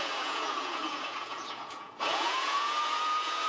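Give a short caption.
Corded electric sheet-metal shear cutting a metal trailer skin, its motor whining steadily. The pitch sags and recovers as it bites into the metal.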